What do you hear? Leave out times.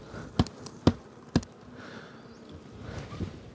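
Honey bees buzzing faintly around an open nucleus hive.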